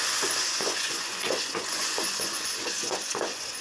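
Tomato and onion masala sizzling in a pan as a spatula stirs it, with a steady frying hiss and irregular scrapes and taps of the spatula against the pan.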